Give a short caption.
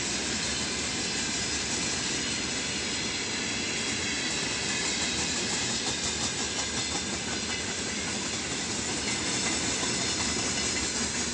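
Freight train of open-top gondola wagons rolling past at close range: a steady rumble of steel wheels on rail, with a running clatter of wheels over the track.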